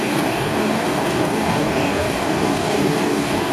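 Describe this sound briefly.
Caterpillar 320D2 excavator working: its engine and hydraulics run steadily with a low hum that swells and fades, and a few sharp knocks or cracks are heard along the way.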